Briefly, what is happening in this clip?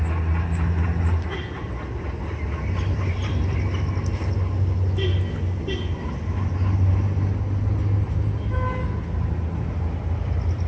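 WDG-3A diesel locomotive's ALCO 16-cylinder engine running as it pulls a passenger train away from the station toward the listener: a low, steady drone that swells and eases.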